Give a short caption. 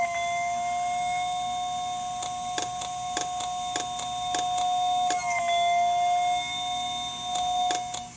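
An IBM Deskstar 7200 RPM hard drive's spindle motor, picked up electromagnetically through a telephone-listener coil and amplifier.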